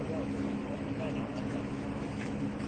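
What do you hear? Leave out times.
An electric motor running with a steady low hum.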